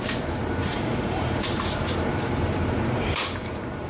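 A steady low hum with four short sharp clicks over it, two close together in the middle and the loudest near the end.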